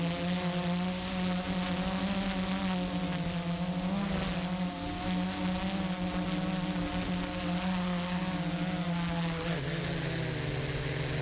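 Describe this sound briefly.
Blade 350 QX2 quadcopter's electric motors and propellers, heard from the camera on board: a loud steady buzzing hum whose pitch rises and falls with the throttle.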